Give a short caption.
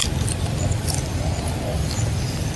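Long-tailed macaques biting into and chewing raw cucumbers: crisp crunches and short sharp clicks.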